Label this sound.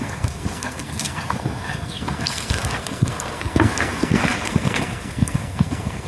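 horse hooves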